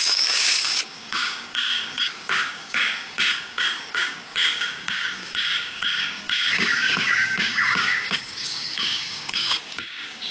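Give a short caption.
Birds chirping against quiet forest ambience.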